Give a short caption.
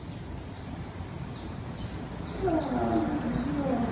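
Dogs at play.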